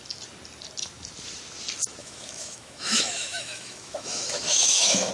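Two breathy huffs of air, a short one about two and a half seconds in and a louder, longer one about four and a half seconds in. A sharp click about one and a half seconds in, likely a metal fork tapping the plastic bowl.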